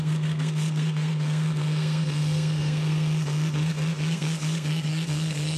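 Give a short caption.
Super farm class pulling tractor's turbocharged diesel engine pulling a weight-transfer sled.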